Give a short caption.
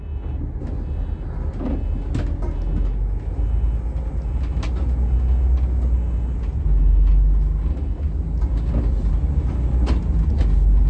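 Inside a moving Setra S 416 UL Business coach: a low, steady engine drone with road noise, and scattered short knocks and rattles throughout.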